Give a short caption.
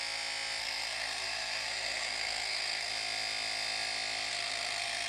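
Stop & Go Mini Air Compressor, a small portable tyre inflator powered from the motorcycle, running loudly and steadily while pumping up a motorcycle tyre.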